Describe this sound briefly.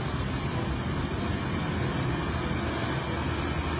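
Heavy loaded dump truck's diesel engine running steadily as it drives through a shallow river, with water rushing around its wheels.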